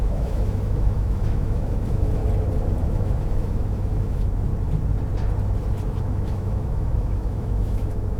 wind gushing through a narrow gap of a sliding door. metal sheet balcony wall bends in the wind. wooden wind chime on the neighbor's balcony. (roland r-07)